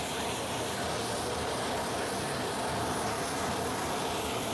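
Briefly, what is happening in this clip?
Boeing C-17A Globemaster III's Pratt & Whitney F117 turbofan engines running steadily on the ground, a high whine over broad rushing jet noise.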